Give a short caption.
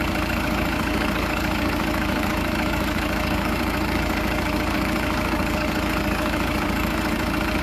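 Zetor 7340 Turbo tractor's turbocharged diesel engine running at a steady speed, its pitch and level unchanging.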